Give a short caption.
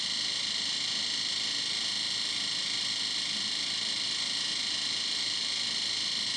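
Miele WMV960 front-loading washing machine spinning, giving a loud, steady noise with a high-pitched whine in it. The owner takes it for a spin vibration fault.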